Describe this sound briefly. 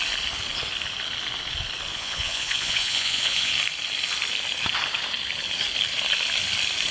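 Whole whiting sizzling as they fry in hot oil in a pan. The loud sizzle starts suddenly as the fish go into the pan and keeps on steadily.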